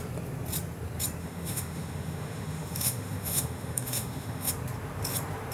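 A hand-held metal vegetable peeler scraping the skin off a raw potato in short, quick strokes, about two a second.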